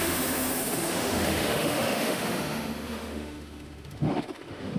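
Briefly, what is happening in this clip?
UH-60 Black Hawk helicopter flying low past, its rotor and turbine noise loud and steady.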